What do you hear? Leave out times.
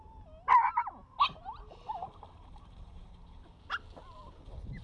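Small dogs yapping in short sharp barks.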